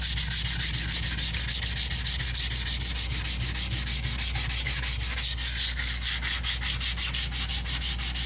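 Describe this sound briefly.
Hand sanding of a cast-aluminum housing with 220-grit sandpaper.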